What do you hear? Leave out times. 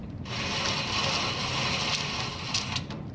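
Rustling and handling noise from a camera being moved and set up, in two spells.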